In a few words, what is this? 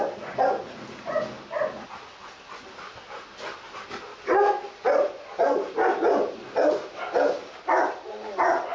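dog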